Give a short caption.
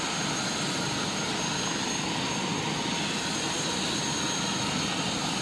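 Steady running noise of a helicopter's engine with a thin high whine over it, the helicopter sitting on the road.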